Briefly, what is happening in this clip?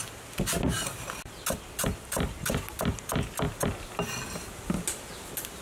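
Cleaver chopping lemongrass on a thick wooden chopping block.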